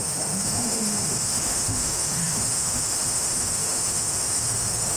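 A steady high-pitched hiss, unchanging throughout, with a faint indistinct murmur low underneath.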